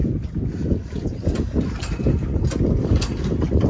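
Wind buffeting the microphone: a gusty, uneven low rumble, with a few faint sharp clicks.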